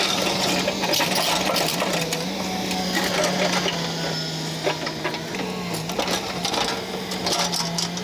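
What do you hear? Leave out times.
Caterpillar 320D2 excavator's diesel engine running with a steady hum that steps slightly up and down in pitch, over repeated metallic clanks and clicks of the steel track chain being refitted.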